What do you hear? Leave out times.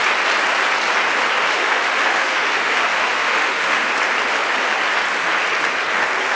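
Large theatre audience applauding, a dense, steady clapping that holds at an even level without a break.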